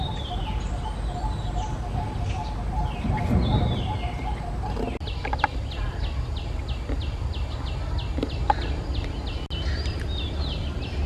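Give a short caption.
Outdoor ambience: birds chirping over a fast, even high ticking trill.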